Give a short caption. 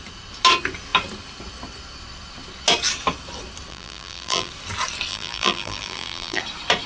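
Metal spoon scraping and clinking against a stainless steel saucepan as chunks of potato and carrot are turned over and basted in hot oil.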